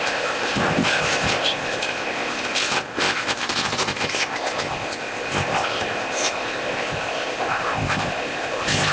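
Hand-crank sewing machine being turned and handled: light clicks and knocks from its mechanism, with a cluster of rattling clicks about two and a half seconds in and again near the end, over a steady hum of workshop machinery.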